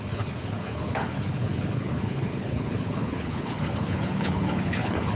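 A motor vehicle's engine running, a steady low rumble that grows slowly louder toward the end, with a couple of sharp clicks.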